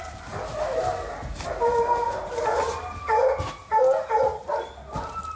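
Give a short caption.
Several dogs barking and howling at once, overlapping calls that rise and fall throughout, with a few dull knocks.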